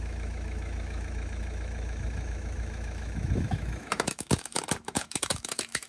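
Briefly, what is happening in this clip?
Car engine running steadily.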